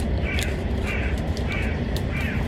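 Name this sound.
bird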